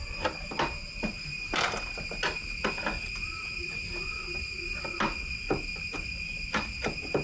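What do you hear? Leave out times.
Irregular clicks and knocks of hand tools and metal parts as a Lambretta scooter is worked on, over a steady high-pitched insect drone.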